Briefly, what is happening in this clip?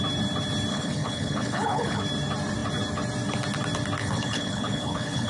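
Hand tools knocking and tapping on a sand casting mould.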